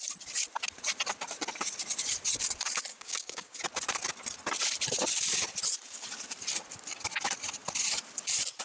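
Bubble wrap being cut with scissors and pulled open off a boxed package: a dense run of crinkling, crackling plastic.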